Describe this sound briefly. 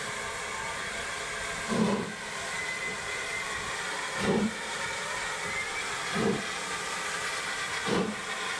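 GWR Castle Class 4-6-0 steam locomotive 7029 Clun Castle pulling away from a stand: four loud exhaust chuffs, coming closer together as it gathers speed, over a steady hiss of steam.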